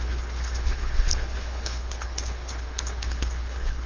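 Typing on a computer keyboard: a scattered run of key clicks as a word is typed, over a steady low hum.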